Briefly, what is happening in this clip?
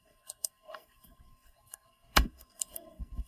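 Computer keyboard keystrokes as code is typed: scattered clicks.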